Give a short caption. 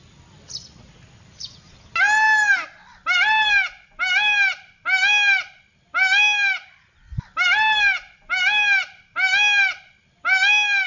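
Peacock (male Indian peafowl) giving its loud call in two series.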